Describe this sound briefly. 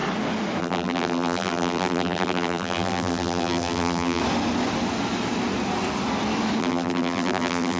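Several BriSCA F1 stock cars' V8 engines running hard around the oval, the pitch rising and falling as the cars accelerate down the straights and lift off for the turns.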